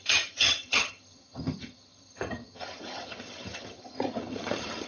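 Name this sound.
striking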